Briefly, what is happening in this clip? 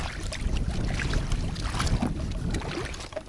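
Water splashing and lapping around an inflatable boat, with rumbling wind on the microphone and scattered clicks and knocks as the oars and gear are handled.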